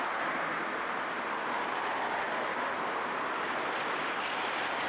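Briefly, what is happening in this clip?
Street traffic.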